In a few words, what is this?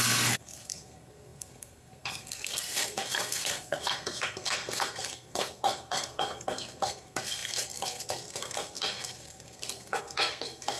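hands mixing food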